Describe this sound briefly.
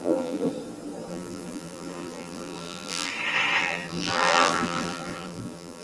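A creature's harsh, rasping shrieks from the episode's soundtrack: a captured wight screeching as men pin it down in the snow. There are three rough screeches.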